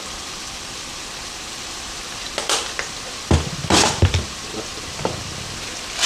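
Plastic spice jars being handled and set down on the counter: a few sharp clicks and knocks, the loudest about a third of the way in and just past the middle. Under them, a faint steady sizzle of ground beef browning in the frying pan.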